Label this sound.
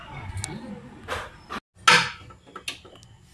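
rooster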